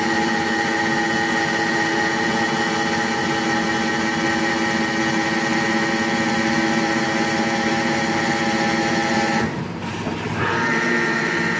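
Concrete pile-driving rig's machinery running with a steady, many-toned whine and no hammer blows. It drops out for about a second near the end, then picks up again at a slightly higher pitch.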